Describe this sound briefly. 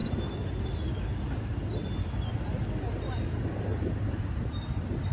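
Motorbike engines running with a steady low rumble of road and wind noise, heard from a moving motorbike in a convoy.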